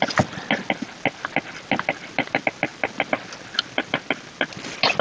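Stylus tip tapping and clicking on a tablet's glass screen during handwriting: faint, quick irregular ticks, about four a second.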